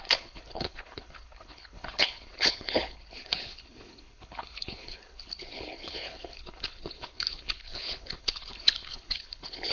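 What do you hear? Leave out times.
Close-miked eating sounds: slurping and chewing of sweet potato noodles in hot and sour broth, wet mouth clicks and smacks coming in irregular bursts, a few louder slurps scattered through.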